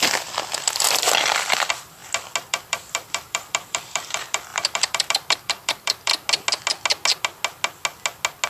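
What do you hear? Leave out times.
Brief rustling.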